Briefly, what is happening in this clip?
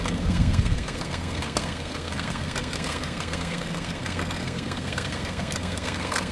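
Heavy rain shower falling on roof tiles: a steady hiss with many small drop ticks.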